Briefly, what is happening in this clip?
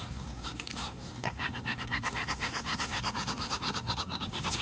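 Yorkshire terrier bitch in labour panting rapidly and faintly in quick, shallow breaths.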